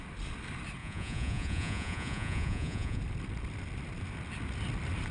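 Wind rushing over the microphone of a harness-mounted camera during paraglider flight: a steady low rumble that grows slightly louder in the middle.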